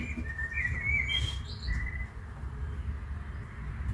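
A small bird chirping: a few short, high, gliding notes in the first two seconds, over a low steady background rumble.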